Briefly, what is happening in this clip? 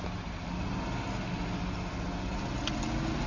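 Mercedes-Benz 220S straight-six engine accelerating.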